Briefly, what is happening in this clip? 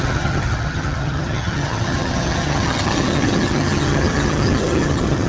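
Schindler Waggon Be 4/6 tram running along street track.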